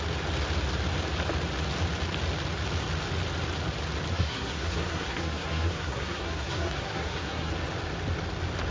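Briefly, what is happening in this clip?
Heavy rain pelting a moving car, heard from inside the cabin, over a steady low rumble of the car and its tyres on the wet road.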